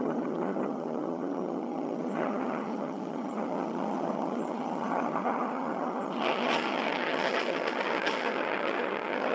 Soundscapes > Nature
Thunder & Lightning Storm
Field Recording of severe weather, thunder & Lightning.
Rain, Lightning, Field-recording, Storm, Thunder-storm, Weather